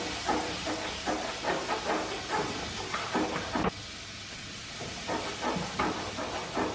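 Shrimp and sliced vegetables sizzling as they sear in a hot frying pan: a steady hiss with small crackles. A single sharp knock about four seconds in.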